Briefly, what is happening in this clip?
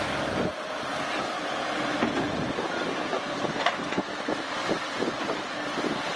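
Caterpillar 312 hydraulic excavator working: its diesel engine running with a load that rises and falls as the arm and bucket move, with repeated knocks and clanks of the bucket and tracks in the soil.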